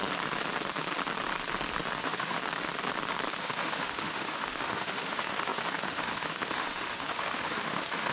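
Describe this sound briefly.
Steady rain falling, an even, unbroken hiss of drops with no let-up.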